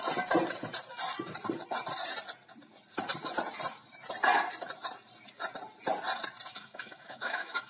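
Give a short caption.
Oiled wheat-flour dough being kneaded by hand in a stainless-steel bowl.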